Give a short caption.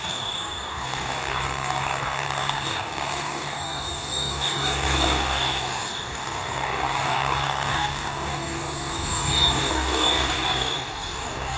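Logo 600 SE electric radio-controlled helicopter in flight: a steady high whine from its motor and drivetrain over the whoosh of the main rotor blades. The whoosh swells and fades as it passes back and forth.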